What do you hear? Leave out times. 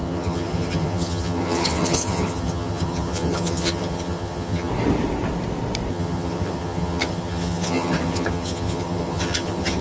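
Flat pry tool working along the edge of a cracked iPhone 5, prying the front screen assembly loose from the frame.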